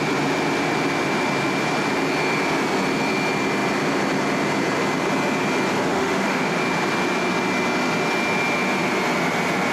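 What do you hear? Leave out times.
HMG CANDELA75 HDPE pipe extrusion line running: the extruder's electric drive motor and barrel cooling fans make a loud, steady machine noise with a steady high-pitched whine over it.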